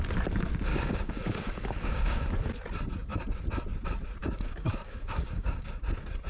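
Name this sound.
breathing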